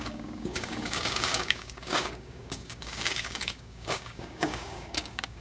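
Small plastic zip-lock bags of glitter crinkling and tapping faintly as they are handled and dropped onto a pile, in short scattered bursts.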